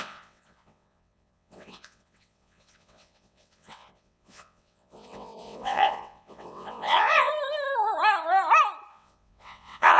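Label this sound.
dog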